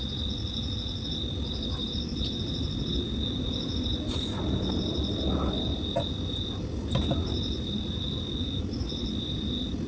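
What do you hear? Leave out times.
Crickets chirping in the background in a continuous pulsing trill, broken into short runs with brief gaps, over a low steady hum.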